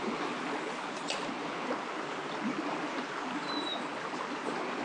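Small creek flowing steadily, an even rush of water over the stream bed, with one sharp click about a second in.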